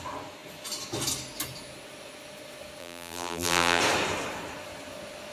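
Automatic strapping machine on an AAC block packing line at work, over a steady machine hum. A few sharp clicks and knocks come in the first two seconds, then a loud whooshing rush about three and a half seconds in that fades away over a second.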